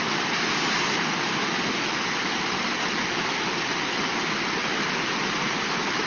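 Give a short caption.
Creek water rushing steadily over small rock ledges and cascades.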